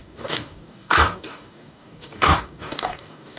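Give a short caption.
White slime squeezed, poked and stretched by hand, giving a series of sharp clicking pops, some in quick runs, with two longer stretches of dense crackling.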